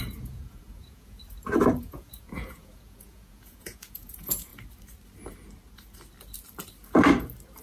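Hand-work on a young yew bonsai during wiring: scattered faint clicks and short rustles, with a louder brief rustle about one and a half seconds in and the loudest one near the end.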